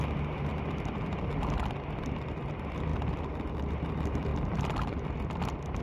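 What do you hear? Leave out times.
A motor vehicle's engine runs at a steady cruise with continuous road and wind noise from riding along a street.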